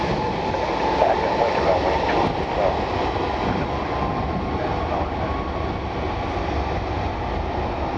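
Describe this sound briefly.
Airbus A330-300's Rolls-Royce Trent 700 turbofans running as the airliner rolls along the runway: a steady rumble with a thin whine that rises slowly in pitch as the engines spool up.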